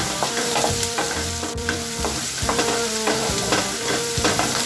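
Chopped onions sizzling in butter in a nonstick pan, stirred by a wooden spatula that scrapes and taps against the pan many times.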